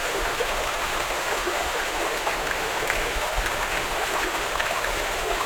Soundscapes > Nature
FX River 01
Recorded at Jacobsburg State Park in PA.
babbling, brook, creek, flowing, river, stream, water